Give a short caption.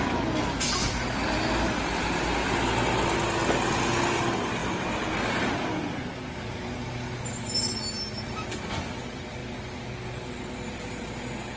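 Mack LEU garbage truck engine revving hard up and down, over and over, as it drives the McNeilus side loader's hydraulics.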